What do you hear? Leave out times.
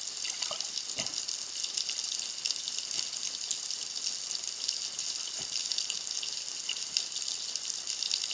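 Underwater ambience picked up through a camera's waterproof housing: a steady, dense crackling hiss of the sea.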